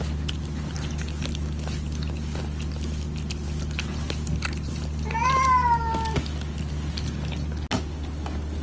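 A cat meows once, a single call about a second long that falls slightly in pitch, over a faint steady low hum.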